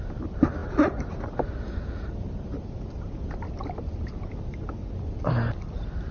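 Steady wind and water noise around a small open boat, with a few light clicks and knocks about a second in from handling a hooked fish and lure with pliers. A brief voice-like grunt near the end.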